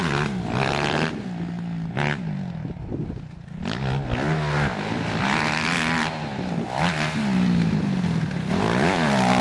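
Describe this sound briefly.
Motocross dirt bike engine revving and shifting as it laps a dirt track, its pitch rising and falling with the throttle.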